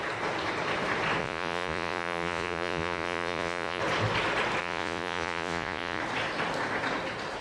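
Audience applauding steadily, tapering off near the end.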